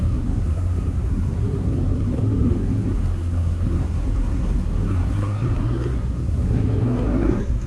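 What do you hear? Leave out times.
Husqvarna Nuda 900's parallel-twin engine running on the ride, its revs rising and falling again and again as it goes through the hairpins, over a steady rush of wind on the microphone.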